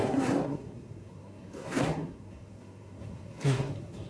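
Metal clanking and scraping as an aluminium baking tray and the sheet-metal door of a gas bread oven are handled against the oven's steel frame: three knocks, the first a longer scrape, the others about two seconds apart.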